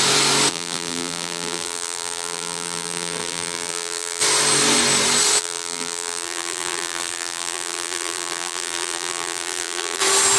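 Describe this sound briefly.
Handheld power tool with a sanding disc running steadily as it sands the cured black resin inside a wooden bathtub: a constant motor whine over a rasping hiss, the pitch wavering slightly as the disc is pressed and moved, dropping a little later on.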